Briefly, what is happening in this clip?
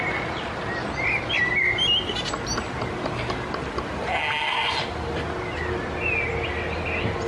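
Goats bleating.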